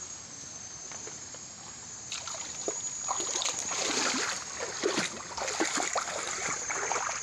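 Shallow creek water splashing and sloshing as someone wades through it, busier and louder from about two seconds in, over a steady high-pitched drone.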